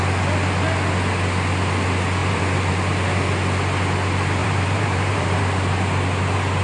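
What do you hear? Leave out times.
Steady low hum of a bus's diesel engine idling.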